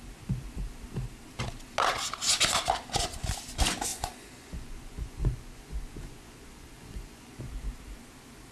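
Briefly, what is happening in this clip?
Handling noises of a trading-card box and its cards being worked by hand.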